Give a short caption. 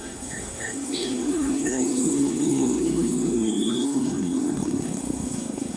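A lion cub's low distress sounds during a seizure.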